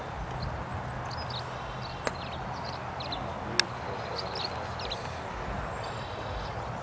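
Outdoor ambience: a steady low hiss with small birds chirping in short high notes, and two sharp clicks about a second and a half apart.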